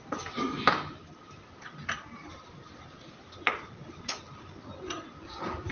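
A handful of light, irregular clicks and taps from small metal hardware (screws, nut, washer) being handled while fitting a satellite dish's LNB holder.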